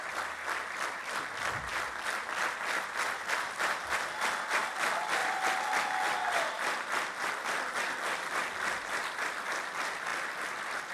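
Audience applauding, the clapping soon falling into a quick, even rhythm clapped together in time.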